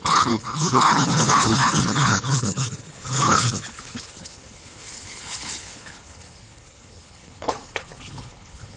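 A macaque giving a loud, harsh call lasting about two and a half seconds, then a second, shorter call a second later.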